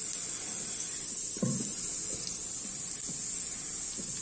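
Garlic sizzling steadily in the inner pot of an electric pressure cooker on its sauté setting. A louder clunk comes about one and a half seconds in, with a few faint knocks.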